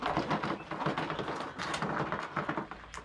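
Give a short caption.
Hot umu stones clattering and scraping against each other as a long pole pushes and spreads the heated rock pile, in dense, irregular knocks.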